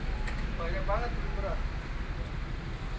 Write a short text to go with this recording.
walking in the street, Convenience stores, Zoom H4n+ Soundman OKM II